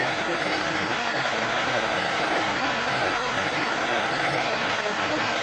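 Steady whir of fans with a faint low electrical hum under it, from a homemade induction heater built from microwave oven inverter parts running under load as it heats a tin can.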